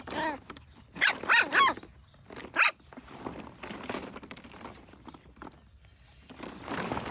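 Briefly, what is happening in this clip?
Nine-week-old Bolonka puppies barking and yapping at play, short high yaps coming in quick runs of two or three, with quieter gaps between.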